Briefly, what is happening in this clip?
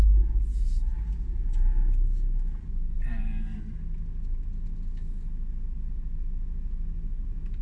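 Steady low rumble of a car heard from inside its cabin, with a few brief clicks and knocks now and then.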